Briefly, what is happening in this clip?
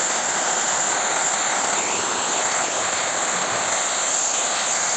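Abrasive disc grinding steel.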